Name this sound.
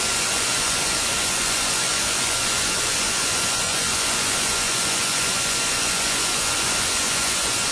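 static noise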